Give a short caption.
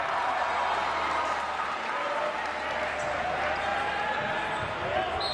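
A basketball bouncing on a hardwood gym floor under a constant din of crowd voices and shouting.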